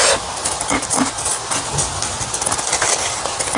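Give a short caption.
Chopsticks working through a whole head of spicy napa cabbage kimchi on a ceramic plate, clicking sharply against the plate a few times.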